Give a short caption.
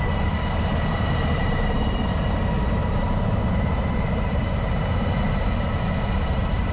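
Navy MH-60S Sea Hawk helicopter running: steady turbine and rotor noise with a high whine.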